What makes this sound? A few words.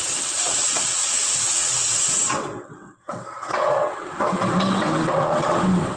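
hiss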